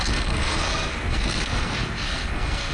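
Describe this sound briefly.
Wind rushing over a helmet-mounted camera's microphone while riding a bicycle along a road, a steady low rumble with road noise.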